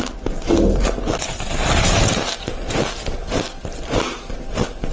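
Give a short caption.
Crunching bites and chewing of packed powdery ice, a dense run of crisp crackling crunches one after another.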